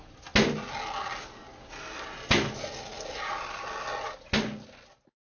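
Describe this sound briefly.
Water sprayed from a rinse wand into the plastic tank of a Herkules waterborne paint gun washer, rinsing used paint off the tank floor.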